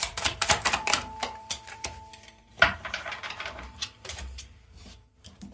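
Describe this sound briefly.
A deck of oracle cards being shuffled by hand.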